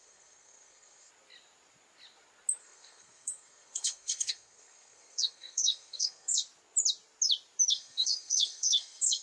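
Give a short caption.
Saffron finch (canário-da-terra) singing.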